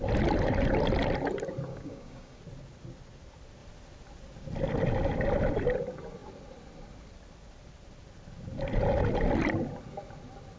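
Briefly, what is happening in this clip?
Scuba diver's regulator exhaust bubbles.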